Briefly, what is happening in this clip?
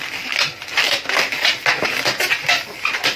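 Latex twisting balloons squeaking and creaking as they are twisted and rubbed together by hand.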